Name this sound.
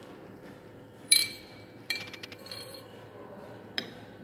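flask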